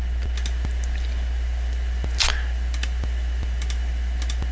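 Computer mouse clicks over a steady low electrical hum: several faint clicks and one louder click about two and a half seconds in.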